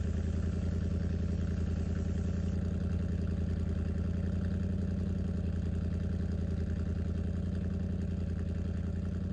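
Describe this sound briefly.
A car engine idling steadily.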